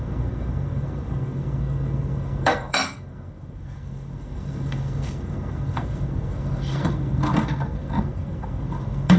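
Metal scooter drive parts and hand tools clinking and clanking as they are handled. There are two loud clanks, about two and a half seconds in and near the end, and lighter clicks between them, over a steady low hum.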